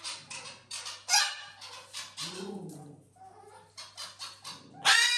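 Macaw chattering in a quick run of harsh, clicking calls, with a low call in the middle and a loud, harsh squawk near the end.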